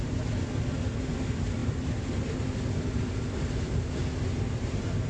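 Combine harvester running steadily while harvesting corn, heard from inside the cab: a steady engine and machinery drone with a constant low hum.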